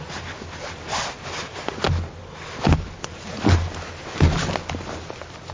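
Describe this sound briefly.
A thin tree root being pulled up by hand out of the soil and forest litter, tearing free with a rustle of earth and about five sharp snaps spaced irregularly.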